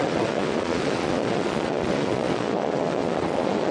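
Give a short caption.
Steady wash of sea surf mixed with wind on the microphone.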